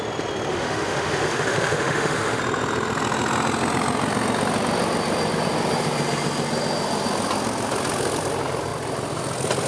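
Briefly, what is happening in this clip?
A Class 37 diesel-electric locomotive, with an English Electric V12 engine, hauls a passenger train past, the engine working with a high whine that rises in pitch as it comes closer.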